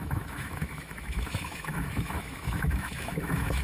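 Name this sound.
kayak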